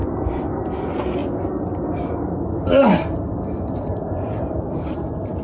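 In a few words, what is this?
human grunt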